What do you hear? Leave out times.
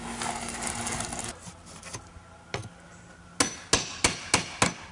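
Hammer strikes on wooden lap siding, in quick runs of several sharp taps with pauses between, as the boards are worked loose.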